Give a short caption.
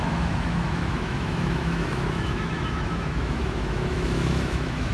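Steady street traffic: vehicle engines running and passing, with faint horn toots a couple of times in the distance.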